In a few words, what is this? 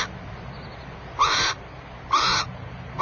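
owl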